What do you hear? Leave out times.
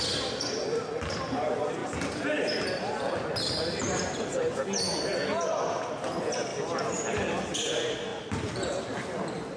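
Echoing gym noise at a pickup-style basketball game: voices of players and onlookers, a basketball bouncing on the hardwood floor, and short high sneaker squeaks.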